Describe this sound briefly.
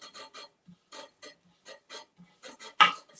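Fingers rubbing wet, freshly top-coated decoupage paper onto a flowerpot, making short runs of squeaks with each stroke.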